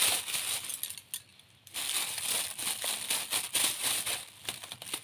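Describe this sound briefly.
Thin clear plastic bag crinkling and rustling as it is handled and cut open with scissors.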